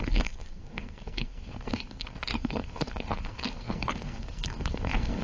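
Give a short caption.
A person chewing a bite of crepe cake layered with whipped cream, close to the microphone: a dense, irregular run of small mouth clicks and smacks that starts a moment in.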